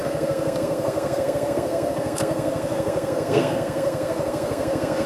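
Suzuki Gixxer's single-cylinder engine idling steadily and faintly, an even low pulse.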